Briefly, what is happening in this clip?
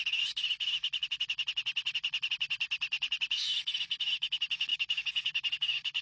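Kingfisher nestlings begging for food: a continuous, rapid buzzing chatter of calls.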